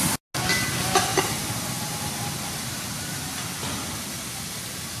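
Yellow herb paste and leaves frying in oil in an aluminium pot: a steady sizzling hiss that cuts out for an instant near the start, with a couple of light metal ladle clinks about a second in.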